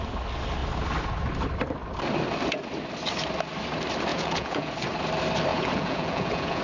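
Boat engine running under a low rumble of wind or hull noise, with several sharp clicks and knocks on board; the low rumble eases about two and a half seconds in.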